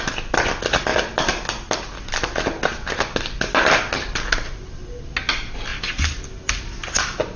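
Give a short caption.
Tarot cards being shuffled by hand.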